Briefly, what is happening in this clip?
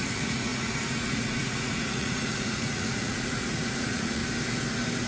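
Mazak Smooth G CNC lathe running.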